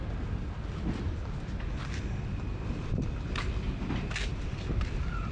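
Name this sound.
wind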